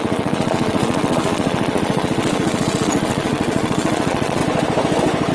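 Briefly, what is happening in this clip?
MTD riding lawn tractor engine running at high throttle.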